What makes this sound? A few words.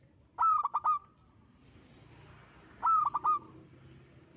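dove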